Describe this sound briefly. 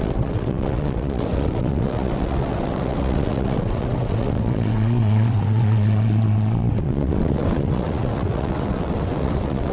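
Off-road race truck engines running at speed, heard through heavy wind buffeting on the microphone.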